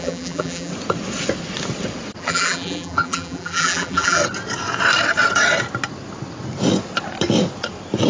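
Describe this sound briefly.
Metal ladle stirring a metal cooking pot on a wood fire, with repeated clinks and knocks against the pot.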